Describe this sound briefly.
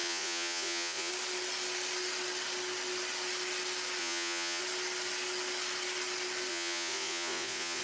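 Heavy-duty K9 forced-air dog dryer running flat out: a steady motor whine under a loud rush of air blown through a Bernese mountain dog's thick wet coat. The air rush swells and flutters as the nozzle moves over the fur.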